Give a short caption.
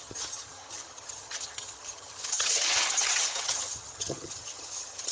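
Armoured combat sparring: three flurries of sword blows striking shields and armour.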